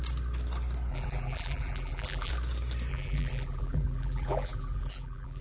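Hands handling a brass padlock and metal tools on a workbench: scattered light clicks and knocks, the sharpest about five seconds in, over a steady low hum.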